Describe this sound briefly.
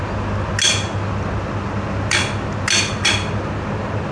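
A 12 V DC solenoid door lock clicking as it is switched on and off with a two-wheeler ignition key switch: one sharp metallic click.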